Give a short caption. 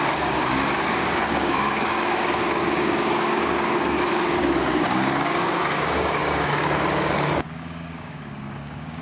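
GAZ-66 truck engine working hard through deep mud.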